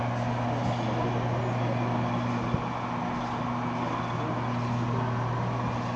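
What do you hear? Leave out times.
Electric rack railcar of the Drachenfelsbahn, a metre-gauge Riggenbach cog railway, climbing toward the station with a steady motor hum.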